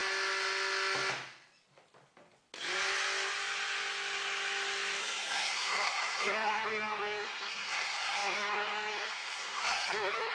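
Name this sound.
immersion blender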